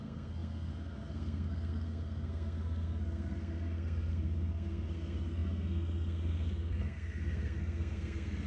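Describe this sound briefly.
KiwiRail DL-class diesel-electric locomotive, with its MTU V20 diesel engine, working under power as it pulls a container freight train away from the yard. It makes a loud, steady low engine drone.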